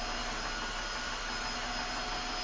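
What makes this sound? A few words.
floor washer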